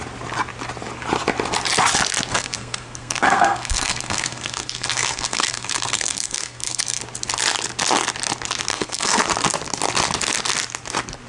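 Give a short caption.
A trading-card box and its card-pack wrappers being torn open and crumpled by hand: irregular tearing and crinkling rustles with a few sharp snaps. A faint steady low hum runs underneath.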